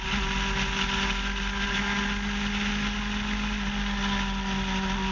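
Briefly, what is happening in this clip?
Shifter kart's 125cc two-stroke engine running hard at high revs, heard from the kart itself.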